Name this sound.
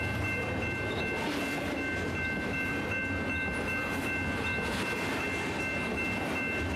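freight train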